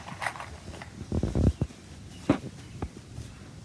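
Handling sounds of a cardboard template and clipped fabric being worked on a padded ironing board: a few soft knocks, then two light clicks.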